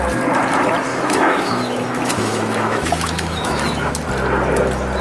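A hooked tilapia thrashing and splashing at the water's surface as it is played on a long fixed-line pole.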